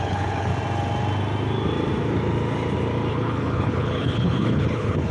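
Motorbike engine running steadily while riding, with wind and road rumble; a few louder bumps about four seconds in.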